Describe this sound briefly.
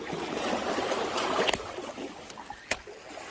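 Small sea waves washing in over the rocks of a seawall's riprap and draining back, rising and falling in several surges, with a couple of sharp clicks later on.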